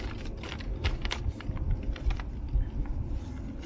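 A budget Crivit knife's blade being drawn through thin paper in a sharpness test: a run of small, irregular crackles and clicks. The blade cuts less well than a sharper knife would.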